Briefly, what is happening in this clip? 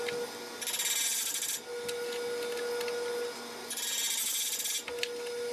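An electric chainsaw-chain grinder running while its wheel grinds chain teeth in short scraping bursts, with a steady motor tone between them.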